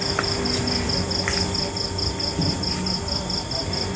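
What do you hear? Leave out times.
Crickets chirping in a steady, fast, evenly pulsed high trill.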